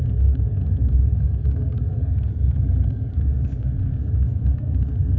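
Bus in motion heard from inside the cabin: a steady low rumble of the ride, with a faint steady whine in the first few seconds.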